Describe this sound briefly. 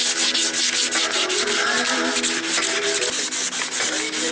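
Wet-sanding primer on a fiberglass fender flare by hand with a sanding block.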